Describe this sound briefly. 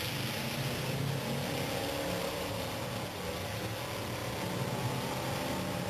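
Several full-size demolition derby cars' engines running and revving together, their pitch rising and falling over and over.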